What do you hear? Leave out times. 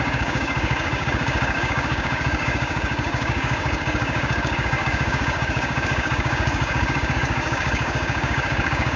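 A vehicle engine idling steadily.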